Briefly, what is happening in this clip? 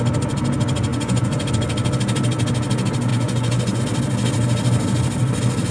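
Metal lathe running steadily while a carbide insert tool takes facing and turning cuts on a rough Zamak (ZA-12) zinc-alloy casting: a constant motor and spindle hum under the hiss and scrape of the cut.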